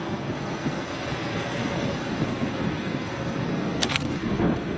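Wind buffeting the microphone of a camera riding on the outside of a moving Ford Bronco, over the low rumble of the vehicle rolling along a dirt trail. A sharp double click about three and a half seconds in.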